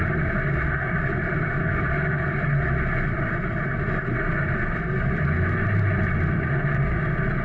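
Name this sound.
car engine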